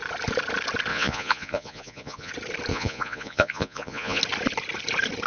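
Metal spoon stirring salt and baking soda into warm water in a glass bowl: faint swishing of the liquid with many small clicks and scrapes of the spoon against the glass.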